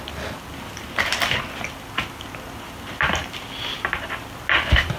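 Handling noise next to a phone lying face down: scattered light clicks and knocks as food and containers are moved about. The loudest knocks come about three seconds in and again near the end.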